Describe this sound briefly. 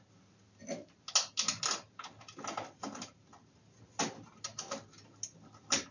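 Yellow NM (Romex) cable being worked into a breaker panel through a cable connector by hand: scattered clicks, taps and rustles of the cable sheath against the sheet-metal box. A few very brief high chirps.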